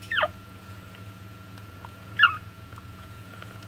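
Yorkshire terrier puppy giving two short high-pitched whimpers: a falling cry soon after the start and a sharper, louder squeak about two and a half seconds in, over a faint low hum.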